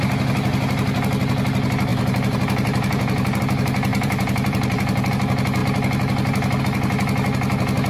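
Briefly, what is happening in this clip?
A tractor engine idling steadily with an even, unchanging hum.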